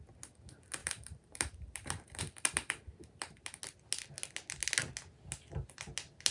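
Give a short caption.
Burning pile of scrap wood crackling.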